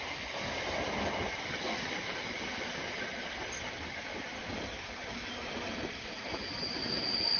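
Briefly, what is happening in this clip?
GBRF Class 66 diesel freight locomotive 66763.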